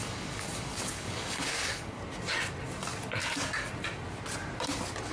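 Magic: The Gathering trading cards being slid against each other and laid onto piles on a playmat: a few short, soft flicks and slaps over a steady hiss.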